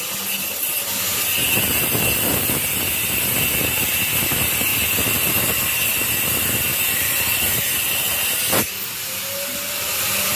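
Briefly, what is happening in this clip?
Handheld angle grinder with its disc ground into a concrete wall: a steady high whine over harsh grinding noise.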